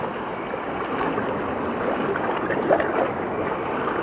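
Small ocean waves washing against a rocky shoreline: a steady wash of surf.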